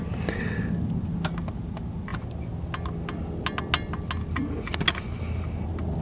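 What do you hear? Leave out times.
Light, irregular metallic clicks and taps from the exhaust valve rocker gear of a Honda TRX300EX single-cylinder engine, worked by hand with a small wrench at the adjuster to check the valve clearance.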